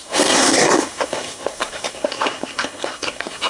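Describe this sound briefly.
Close-miked eating of instant ramyeon noodles.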